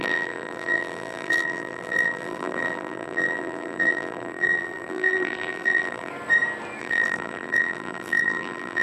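KamerMaker large-format 3D printer running: its motors whine at several steady pitches that change as the print head shifts direction, over a short high chirp that repeats about one and a half times a second.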